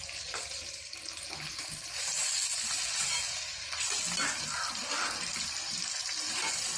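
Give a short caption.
Marinated chicken pieces sizzling in shallow mustard oil in a frying pan, with a metal spatula scraping and knocking against the pan as the pieces are turned over; a few sharp clicks stand out over the steady sizzle.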